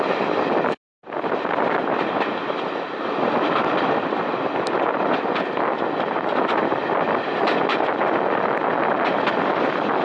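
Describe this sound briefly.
Passenger train running along the track, heard from an open carriage window: a steady rumble of wheels on rail with scattered clicks.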